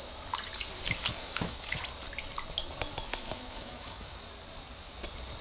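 Papaya slices being rinsed by hand in a steel bowl of water: small splashes, drips and clicks, busiest between about a half and three seconds in, over a steady high-pitched tone.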